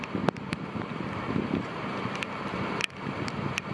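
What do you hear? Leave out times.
Fire brigade aerial platform truck's engine running steadily, with scattered sharp clicks and light knocks from work in the basket.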